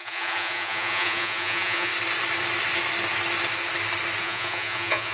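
Cut okra sizzling in a little hot oil in a wok. About half a second in, water is poured in and the sizzle jumps suddenly louder as it hits the hot pan, then carries on as a loud bubbling sizzle. Two sharp clicks of the metal spatula against the wok come near the end.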